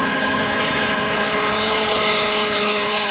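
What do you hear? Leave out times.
Several radio-controlled racing boats running laps together. Their motors make a steady, high, buzzing whine of overlapping pitches that drift slowly up and down.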